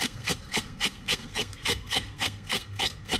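A knife blade scraping scales off a whole coral trout in quick, even rasping strokes, about five a second. The scales come off easily.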